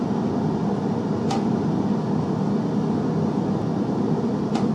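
Forced-air furnace blowing air steadily through a galvanized sheet-metal floor duct, with two sharp metallic taps from the ductwork, one about one and a half seconds in and one near the end. The owner takes the taps for oil canning of the duct metal.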